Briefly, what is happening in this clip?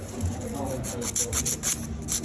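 Hand nail file rasping across a long acrylic nail in quick back-and-forth strokes, with a few short pauses.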